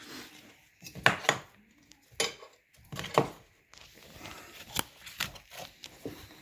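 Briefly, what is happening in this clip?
Irregular clicks, clinks and knocks of a seat belt's metal buckle and plastic trim being twisted and worked through a slot in a car's rear seat frame.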